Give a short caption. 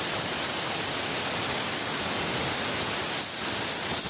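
1500 W fiber laser cutter cutting 5 mm stainless steel.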